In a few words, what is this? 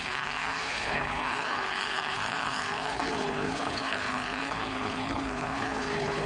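race car engine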